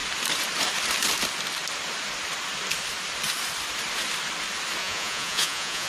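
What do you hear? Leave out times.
A machete knocking and scraping against a thin wooden stick: irregular sharp cuts, about a dozen spread out, over a steady hiss.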